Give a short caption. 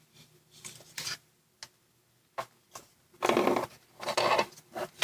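A square of origami paper rustling and crinkling as fingers fold and crease it.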